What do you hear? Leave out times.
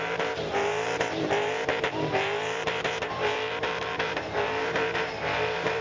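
Supercharged Holden Commodore doing a burnout: the engine is held at high revs with its note wavering up and down and frequent brief cuts, over the hiss of the spinning rear tyres.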